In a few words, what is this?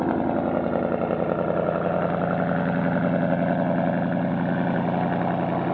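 car engine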